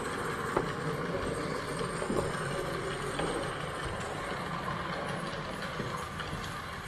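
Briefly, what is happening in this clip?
Märklin HO scale model freight train running along the layout's track, its wagons rolling steadily on the rails.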